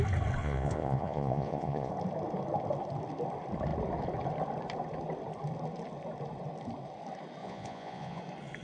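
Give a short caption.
Underwater sound of a scuba diver's exhaled bubbles from the regulator gurgling past the camera.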